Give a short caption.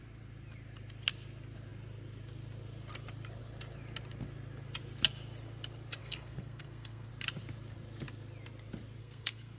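Aluminium cot poles clinking and clicking as their sections are handled and fitted together, in sharp irregular clicks, a few of them louder than the rest. A steady low hum runs underneath.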